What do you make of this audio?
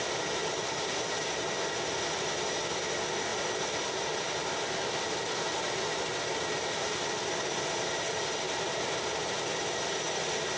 Scary Machine Startup
The roar of a industrial rooftop ventilator coming to life (starts at 00:10). It is a large and scary whirring, mechanical, grinding sound.
Used in Episode 10, "Decoherence" of the Genius-podcast audio drama, and used to be the sound of the Thames Flood Gate being deployed.
scary, factory, IGNITION, air-conditioner, start, machinery, machine, large, outdoor, motor, industrial, ventilator, mechanical, engine, grinding, noise